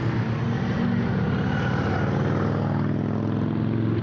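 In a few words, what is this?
motorcycle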